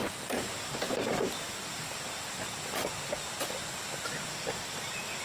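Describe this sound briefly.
Blows of a hand tool on wood during building.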